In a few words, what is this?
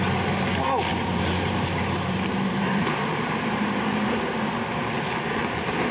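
traffic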